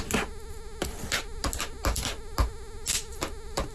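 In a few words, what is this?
squeegee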